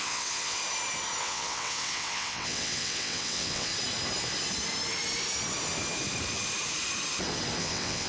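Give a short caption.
Jet engines on a carrier flight deck, heard over several cut-together takes: F/A-18 Hornet-family jets running with a steady high-pitched turbine whine.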